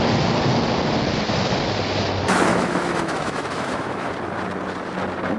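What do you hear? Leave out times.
Helmet-camera audio of a Triumph Daytona 675's three-cylinder engine under way, with heavy wind rush over the microphone.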